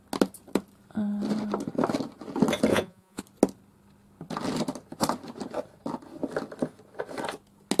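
Plastic felt-tip pens clicking and rattling against each other and the desk as they are sorted out and laid down on a paper page, with short bursts of rustling between the clicks.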